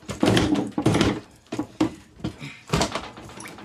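A flat-blade screwdriver prying at the lid seam of a small steel biometric handgun safe, giving a series of metal scrapes and knocks, about five in four seconds.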